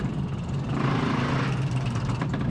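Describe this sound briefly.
Mack Rides wild mouse coaster car rolling out of the station and climbing the chain lift hill: a steady mechanical rumble and clatter of the lift heard from the car.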